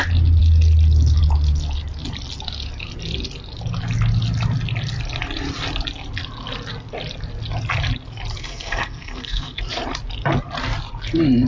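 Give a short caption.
Thick curry bubbling in a pan, its bubbles popping and plopping as it simmers.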